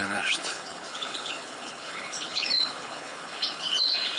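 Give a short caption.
Small aviary songbirds chirping and twittering.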